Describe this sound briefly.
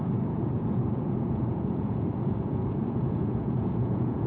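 Jet airliner cabin noise in flight: the steady drone of the engines and rushing air, deep and even.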